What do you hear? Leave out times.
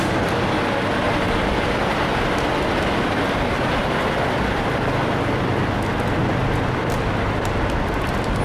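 City street traffic noise, with one vehicle passing close.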